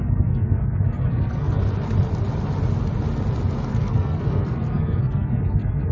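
Road noise inside a moving car on a gravel road: a steady low rumble of tyres and engine.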